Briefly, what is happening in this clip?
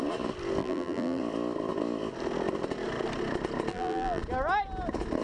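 Dirt bike engine heard from the rider's helmet, revving up and down continuously while it climbs a rocky hill trail.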